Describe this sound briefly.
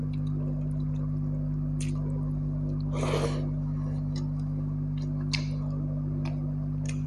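Hand-eating sounds of pakhala, wet water-soaked rice squished and mixed by the fingers, with chewing and small mouth clicks.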